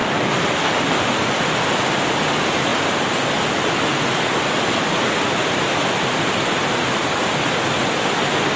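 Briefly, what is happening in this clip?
Shallow rocky stream rushing over boulders in small rapids: a steady rush of water.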